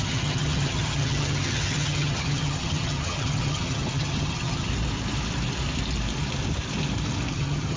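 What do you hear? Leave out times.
Steady hiss of rain and wet road heard from inside the enclosed shell of an Organic Transit ELF velomobile while riding.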